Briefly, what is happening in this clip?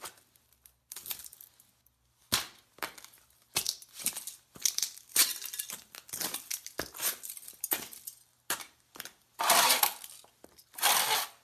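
Heavy leather boots stamping on and crushing the pieces of an old tube radio, giving a string of irregular cracks, snaps and crunches.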